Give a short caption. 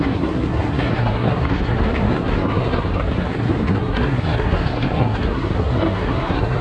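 Motorcycle engine running at a steady cruise, heavily buffeted by wind on the microphone.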